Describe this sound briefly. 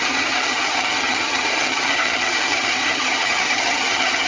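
Bandsaw running with its blade resawing a board on edge against the fence into a 3/8-inch veneer. Steady, even cutting noise at a slow, constant feed.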